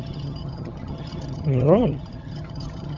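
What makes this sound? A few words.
human voice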